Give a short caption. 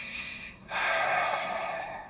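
A man breathing hard in time with a seated Pilates trunk-rotation exercise.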